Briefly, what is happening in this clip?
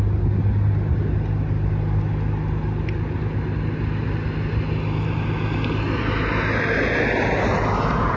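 A car passes on the road close by.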